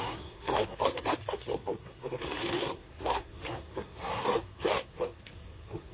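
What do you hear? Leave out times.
Ballpoint pen tip dragged over fabric, tracing a line.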